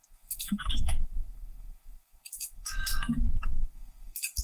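Computer mouse and keyboard clicks, in short clusters of several quick clicks about half a second in, again around the middle, and once more near the end.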